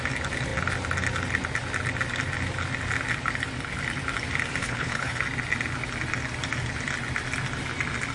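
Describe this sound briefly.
Technivorm Moccamaster drip coffee brewer brewing: water heating and percolating through the machine with a steady, fine bubbling patter.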